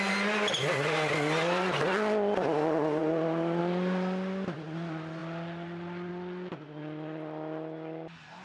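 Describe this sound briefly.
Citroën C3 rally car's turbocharged 1.6-litre four-cylinder engine, its revs wavering on and off the throttle through a tight hay-bale chicane.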